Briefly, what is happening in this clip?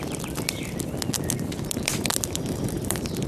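Log fire crackling in a fireplace.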